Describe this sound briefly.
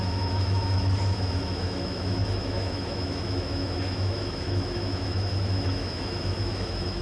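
Passenger train running through a rock tunnel, heard from an open coach doorway: a loud wheel rumble with a steady high-pitched wheel squeal.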